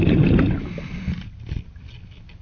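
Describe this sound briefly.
A scuba diver breathing underwater.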